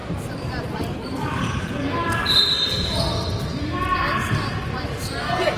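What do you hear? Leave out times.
A basketball being dribbled on a gym's wooden court during play, with spectators talking in the background.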